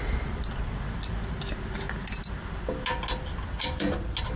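Light clinks and clicks at irregular intervals, clustered about two seconds in and again near the end, over a low steady machine hum.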